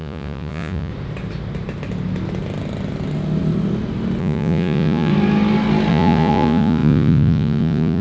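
Engine noise from something passing close by, growing louder for several seconds, then its pitch drops about six and a half seconds in as it goes past.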